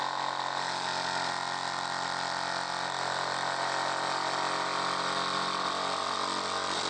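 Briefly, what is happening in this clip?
Handheld cordless saw cutting through a motorcycle saddlebag lid, its motor whine wavering in pitch as it is worked along the line.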